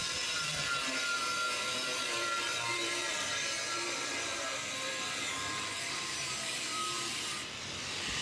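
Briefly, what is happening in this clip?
Angle grinder's abrasive disc cutting into 3 mm steel plate: a steady, loud, harsh whine of the disc biting the metal.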